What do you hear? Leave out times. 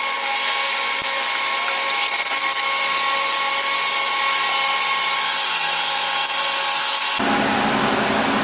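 Flathead screwdriver turning a brass threaded insert nut into wood.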